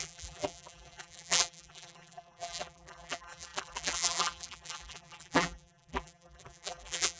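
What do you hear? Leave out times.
Trading card packs being torn open and the cards handled on a table mat: the foil wrappers crinkle and tear, with frequent sharp clicks and snaps as the cards are flicked through and set down. A steady low hum runs underneath.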